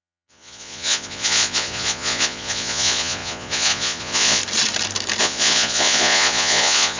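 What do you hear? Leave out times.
Thin waxy deli paper and copy paper crinkling and rustling as they are handled and the deli paper is peeled away from the copy paper.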